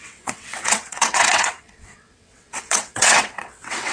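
Pieces of rough opal clicking and clattering against one another in a plastic tub as stones are put down and picked up, in two bursts of small hard clicks.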